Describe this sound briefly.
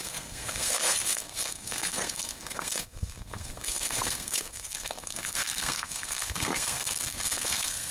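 Duct tape, nylon cover and layers of Kevlar fabric from a soft body armor insert being torn and pulled apart by hand: irregular crinkling, rustling and tearing.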